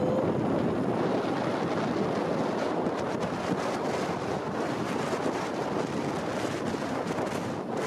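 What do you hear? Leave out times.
Steady rushing roar of a zipline ride: wind buffeting the microphone while the trolley runs along the steel cable.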